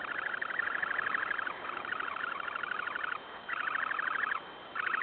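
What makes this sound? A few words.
sandpiper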